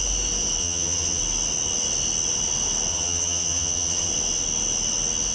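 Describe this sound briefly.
Steady night-time chorus of crickets and other insects, an unbroken trill on two high pitches.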